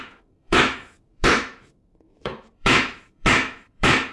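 Hammer striking a wooden chair frame at a joint: seven sharp blows about two-thirds of a second apart, one of them lighter, knocking the glued joint together.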